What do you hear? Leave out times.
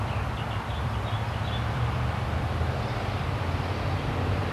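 Steady low rumble of outdoor background noise.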